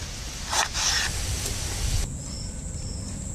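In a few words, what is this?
knife chopping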